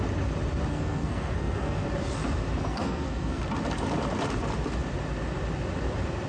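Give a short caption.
Hitachi ZAXIS 210K hydraulic excavator's diesel engine running steadily.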